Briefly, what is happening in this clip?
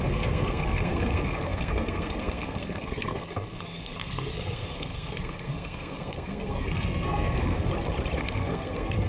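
Scuba diver breathing underwater through a regulator.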